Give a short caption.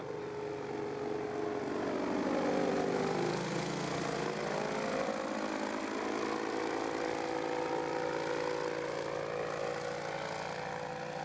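Four-stroke Briggs & Stratton 16 HP engine and propeller of a paramotor trike flying past low overhead.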